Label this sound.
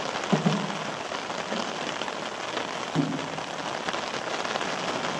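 rain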